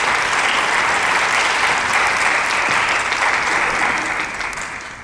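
Audience applauding, steady at first, then dying away about four and a half seconds in and gone near the end.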